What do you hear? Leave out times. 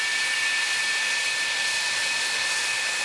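McDonnell Douglas F-4 Phantom II's twin J79 turbojets running on the ground: a loud steady rush with a high whine.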